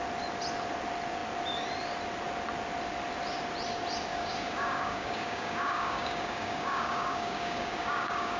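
A crow cawing four times, about once a second, in the second half, with small birds giving thin, high chirps before it. A steady faint hum lies underneath.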